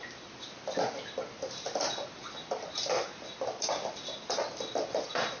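Irregular taps, scuffs and skids on a hard laminate floor, about one or two a second, as a sphynx kitten jumps, lands and pounces on a wand toy.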